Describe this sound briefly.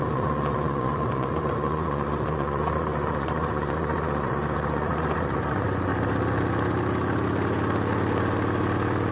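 Harley-Davidson cruiser's V-twin engine running steadily at road speed, heard from the handlebars while riding.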